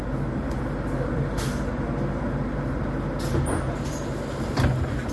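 Solaris Trollino 12 IV electric trolleybus in motion, heard on board: a steady low hum and rumble, with a few knocks and rattles and a sharper thump about four and a half seconds in.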